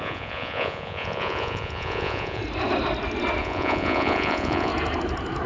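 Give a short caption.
A de Havilland Vampire jet passing, its centrifugal-flow Goblin engine giving a rushing roar with a faint whine that slowly falls in pitch.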